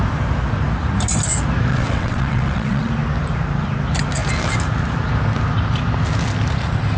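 Bypass hand pruners snipping grapevine shoots, short clicks about a second in and again around the middle, over a steady low hum.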